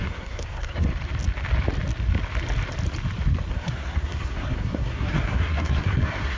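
Wind rumbling on the microphone while a bicycle rolls along a dirt trail, with tyre noise on the dirt and scattered small clicks and rattles.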